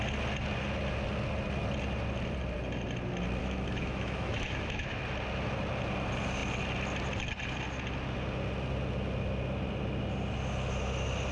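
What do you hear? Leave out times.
Tractor engine running steadily while roadside mowing, a constant loud drone.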